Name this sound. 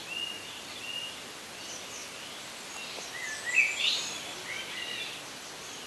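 bird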